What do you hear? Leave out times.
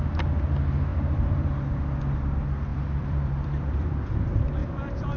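Outdoor ambience at a football pitch.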